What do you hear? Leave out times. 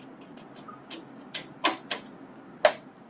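Light clicks and taps of a metal hard-disk bracket being handled and fitted against a printer's controller board. The clicks are scattered.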